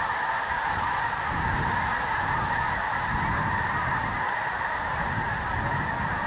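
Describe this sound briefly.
A huge flock of snow geese calling all at once, a dense, unbroken din of overlapping honks and yelps. A few low rumbles rise under it.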